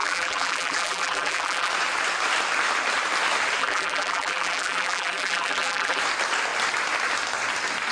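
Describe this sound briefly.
Audience applauding steadily, a dense sustained clapping from many hands.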